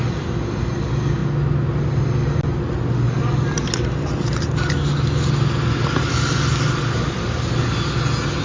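A steady low engine hum running at a constant speed, with a few faint clicks over it.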